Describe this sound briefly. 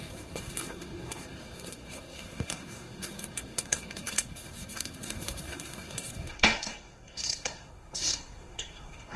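Metal tire-changing tools clinking, clanking and scraping as they are handled and set down around a dirt bike wheel on a concrete floor.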